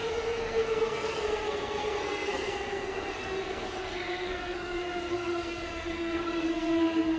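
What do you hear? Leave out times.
Electric commuter train arriving on the adjacent track, heard through an open train door: its traction motor whine falls slowly and steadily in pitch as it brakes toward a stop.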